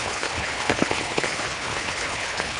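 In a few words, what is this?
rain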